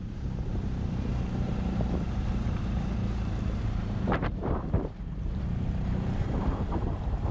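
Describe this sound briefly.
Storm 6 hp outboard motor running steadily at high throttle, pushing a small inflatable boat on the plane.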